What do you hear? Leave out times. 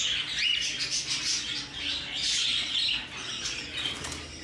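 Cockatiel screeching over and over and flapping its wings as it struggles against being caught by hand in a wire cage.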